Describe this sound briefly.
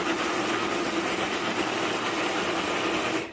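Electric mixer-grinder (mixie) running at a steady speed, its blades grinding fried okra, onions and spices into a thick chutney in the steel jar.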